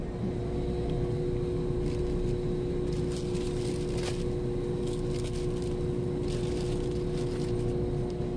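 Steady mechanical hum and rumble of refrigerated glass-door freezer cases, with two held tones, broken by a few short clatters about three and a half, four and a half and six and a half seconds in.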